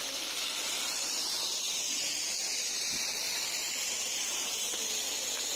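A steady hiss of outdoor background noise, strongest in the upper range, with no distinct events.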